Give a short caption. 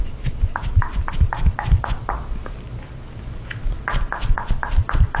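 Cushion-compact puff patted quickly against the microphone.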